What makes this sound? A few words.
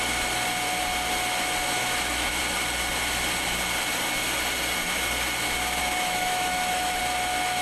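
TIG welding arc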